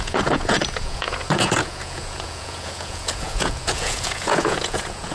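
Dried mortar being chipped and pried out of the ribbed underside of a plastic shower base with a hand tool: irregular sharp knocks and crunches. They come thick at first, ease off about one and a half seconds in, then pick up again.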